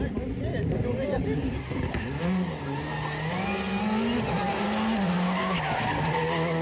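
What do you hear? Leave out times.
Rally car engine revving hard through a hairpin, its pitch rising and falling with throttle and gear changes.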